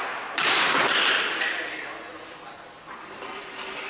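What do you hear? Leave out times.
Pneumatic hardwood flooring nailer firing as floorboards are nailed down.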